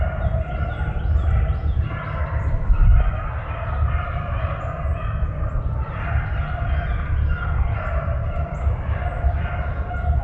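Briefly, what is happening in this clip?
A pack of beagles baying on a swamp rabbit's track in full chase, several voices overlapping in long drawn-out howls.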